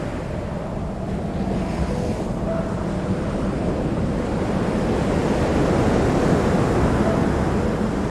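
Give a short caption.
Sea surf washing in over rocks, swelling and easing in slow surges, with some wind on the microphone.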